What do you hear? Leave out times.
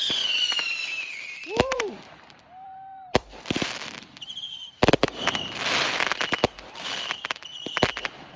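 A fireworks finale: consumer fireworks going off in a rapid barrage of bangs and crackles.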